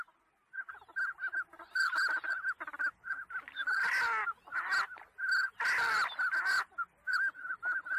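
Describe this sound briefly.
Pintail duck call blown in rapid runs of short whistles on one high pitch, broken by several louder calls that slide in pitch.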